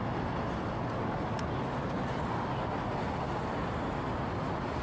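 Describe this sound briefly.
Steady street noise of road traffic mixed with the hubbub of people walking by.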